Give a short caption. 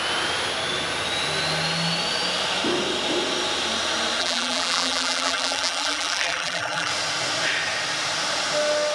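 CIMTECH 1325 CNC wood router running.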